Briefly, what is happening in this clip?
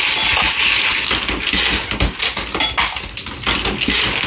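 Continuous metallic clatter and clinking of bullets in a motor-driven 3D-printed bullet feeder while a progressive reloading press is cycled.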